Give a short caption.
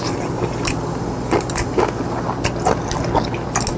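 Close-miked chewing: a scatter of small wet clicks and crunches as a mouthful of food is bitten and chewed.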